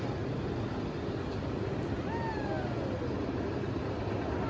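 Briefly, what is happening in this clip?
Steady outdoor amusement-park din with a low rumble and faint background voices.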